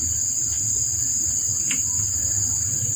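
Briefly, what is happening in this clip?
Steady high-pitched drone of insects, unbroken throughout, over a faint low rumble with a few soft clicks.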